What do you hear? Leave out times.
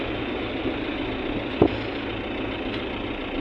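Car driving on a rough dirt road, heard from inside the cabin.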